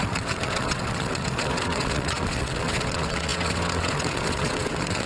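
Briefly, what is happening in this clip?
Mini wedge race car's small engine running hard at racing speed on a dirt oval, heard from the cockpit.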